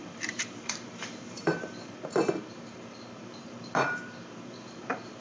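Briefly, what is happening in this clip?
A glass knocking on a tiled countertop: three sharp clinks with a short ring.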